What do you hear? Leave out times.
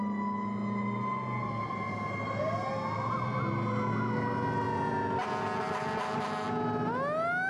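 Sirens of several antique fire engines wailing together as they pass.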